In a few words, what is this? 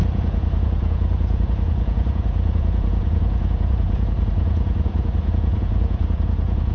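UTV engine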